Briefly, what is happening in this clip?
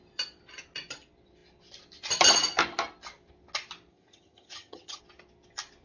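Kitchen scissors snipping and cracking through king crab shell, with scattered clicks of spoons and forks on plates and bowls.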